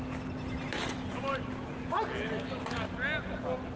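A single sharp pop about a second in, a pitched baseball smacking into the catcher's mitt, with a lighter click near the end. Voices call out in between, over a steady low hum.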